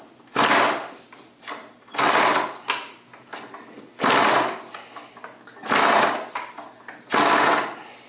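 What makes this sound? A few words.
model engine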